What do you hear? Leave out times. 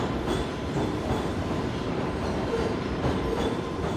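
R211T subway train departing a station and running past the platform.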